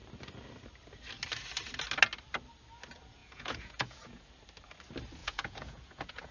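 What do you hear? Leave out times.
Hands working in a car's centre console, handling plastic interior trim and a loose cable: irregular clicks, small knocks and rustling.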